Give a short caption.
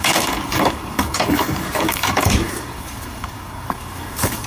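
Metal side door of an ambulance's patient compartment being handled, with a series of clicks and knocks from the latch and panel.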